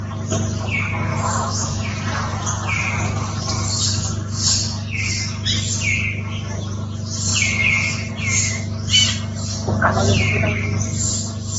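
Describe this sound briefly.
Many short, high-pitched chirping calls, each a quick falling note, repeated over and over with a steady low hum beneath.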